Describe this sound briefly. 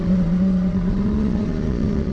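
Sport motorcycle engine heard from the rider's seat.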